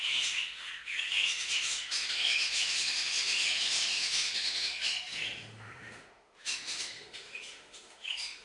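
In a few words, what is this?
budgerigar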